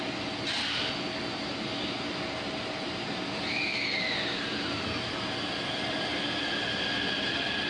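Taipei Metro 381-type electric train starting to pull out: a brief loud hiss about half a second in, then near the middle the propulsion whine begins with a falling tone and settles into steady high tones as the train starts moving.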